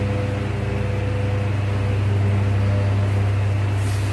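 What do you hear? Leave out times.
Steady low hum with an even hiss underneath: the room tone of a classroom with machinery or mains hum running.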